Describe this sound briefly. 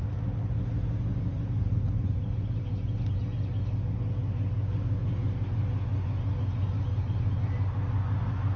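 Steady low rumble.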